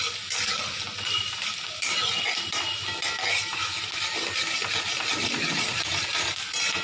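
Chopped onions sizzling in hot mustard oil in a kadhai (Indian wok), stirred by a spatula that scrapes and clicks against the pan again and again over a steady frying hiss.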